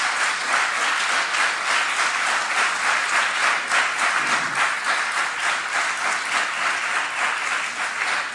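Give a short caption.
Council chamber audience applauding: steady clapping of many hands that holds at an even level throughout.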